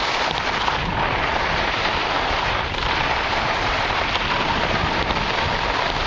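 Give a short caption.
Snow hissing and scraping under a fast downhill run on a snowfield, with wind rushing over the microphone.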